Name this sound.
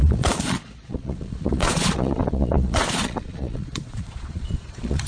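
rifle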